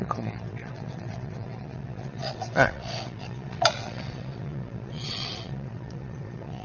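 Graphite drawing pencil scratching on paper in short strokes, over a steady low hum, with a few light knocks and taps about two and a half and three and a half seconds in.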